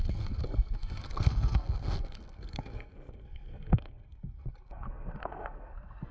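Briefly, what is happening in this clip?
Sea water sloshing and gurgling around a camera while snorkelling.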